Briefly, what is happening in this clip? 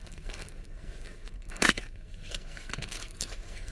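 Cardboard hamburger box being opened by hand.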